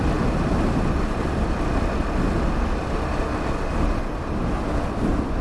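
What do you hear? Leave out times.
Steady wind rush on the microphone with a motor scooter's engine and road noise while riding.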